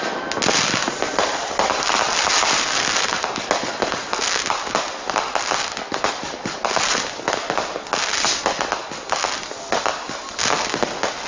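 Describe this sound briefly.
Many fireworks going off at once: a dense, overlapping string of bangs and pops from firecrackers and rocket bursts, with a crackling hiss between them.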